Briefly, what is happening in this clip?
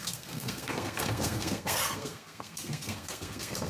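Appenzeller Sennenhund puppies play-fighting on a laminate floor: a busy run of scuffling and clicking, mixed with short puppy growls and whines.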